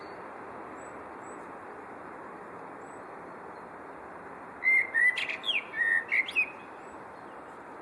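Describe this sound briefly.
Male common blackbird singing.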